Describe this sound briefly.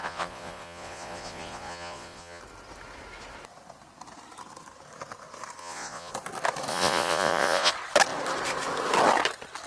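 Skateboard wheels rolling on concrete, the rolling noise swelling and fading several times as runs come and go. Sharp clacks of the board hitting the ground or an obstacle come several times.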